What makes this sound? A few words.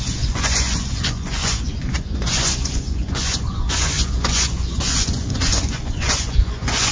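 broom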